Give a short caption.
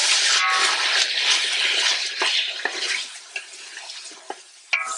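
Boneless chicken cubes sizzling in hot oil in a large pot while being stirred with a spatula, with a few scrapes and knocks of the spatula against the pot.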